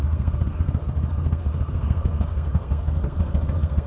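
2009 Buell Lightning Long XB12SS's air-cooled V-twin idling in slow traffic, a steady low pulsing beat.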